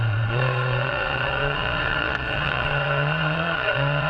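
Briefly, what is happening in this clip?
Yamaha YXZ1000R SS SE side-by-side's three-cylinder engine running hard at high revs while driving on sand dunes.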